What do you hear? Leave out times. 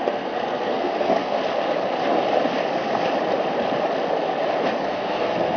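Whitewater rushing steadily through a creek play hole.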